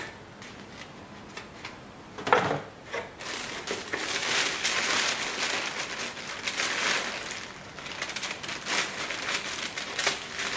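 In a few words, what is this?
tissue paper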